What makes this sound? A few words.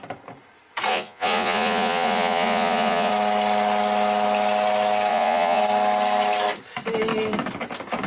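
stick blender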